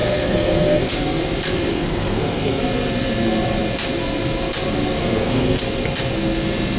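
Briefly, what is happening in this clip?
Cincinnati-Milacron Arrow 750 CNC vertical machining center moving its table axes: a steady hum with a thin whine, broken by seven sharp metallic clicks, mostly in pairs, a little sheet metal noise as the table travels.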